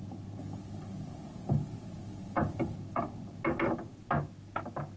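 A low steady mechanical hum, then from about two seconds in a run of about ten irregular sharp clicks and knocks, like a mechanism being worked.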